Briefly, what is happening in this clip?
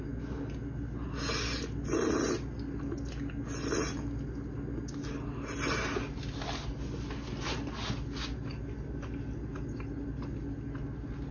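A person eating spaghetti, slurping and chewing noodles in several short bursts.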